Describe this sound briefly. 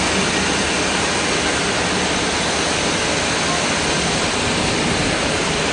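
Fish feed extrusion line running: a steady, dense machine noise from the extruder and its motors.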